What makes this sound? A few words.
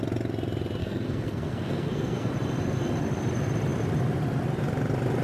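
motorbike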